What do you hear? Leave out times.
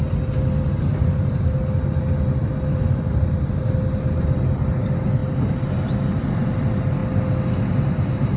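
Steady cabin noise inside an Airbus A320 climbing after takeoff: the drone of its jet engines and rushing air, with a steady hum held underneath.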